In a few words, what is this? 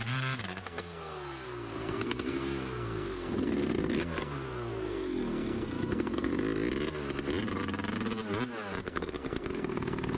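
dirt bike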